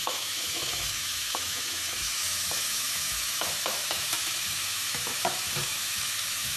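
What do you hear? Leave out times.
Diced raw chicken breast frying with onion in a saucepan, a steady sizzle as the meat is sealed.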